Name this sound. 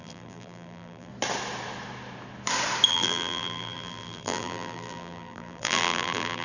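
badminton racket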